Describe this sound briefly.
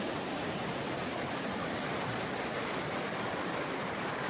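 Shallow river water rushing over stones in a riffle.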